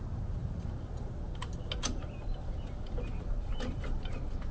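A handful of small, scattered metal clicks and taps as the latch piece and spring are worked into a Demco trailer hitch coupler, over a low steady rumble.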